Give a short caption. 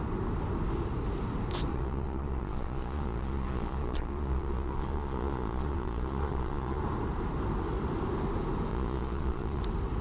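Car driving: steady low road and engine rumble, with a few faint, brief clicks now and then.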